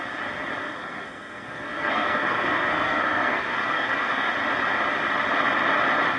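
Static hiss from a 1942 Zenith 8S661 console radio's speaker as the dial is tuned between stations. It grows louder about one and a half seconds in and drops away near the end.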